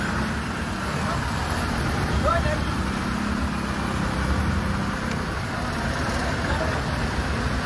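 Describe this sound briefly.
Heavy road traffic in a jam.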